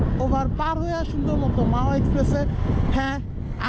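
A man talking, with the low running noise of a Suzuki Gixxer SF motorcycle and rushing air beneath his voice as it is ridden.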